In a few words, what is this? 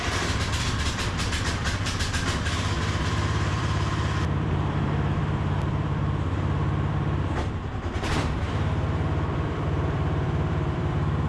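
excavator engine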